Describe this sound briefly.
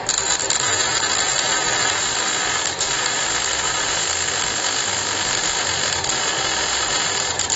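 MIG/MAG welding arc on 3 mm steel angle, shielded with an 85% argon / 15% CO2 mix at 5 litres per minute.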